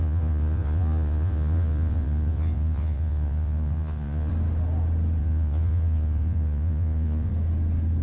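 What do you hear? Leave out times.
Diesel train engine running with a steady low drone, and a few light clicks now and then.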